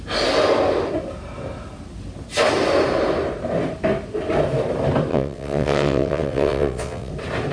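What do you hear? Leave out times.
A latex balloon being blown up by mouth.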